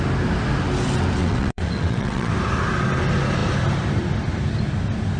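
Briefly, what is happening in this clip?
Steady road-traffic noise: a low rumble of vehicles running past.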